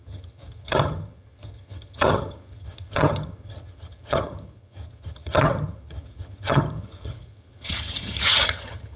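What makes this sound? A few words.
knife slicing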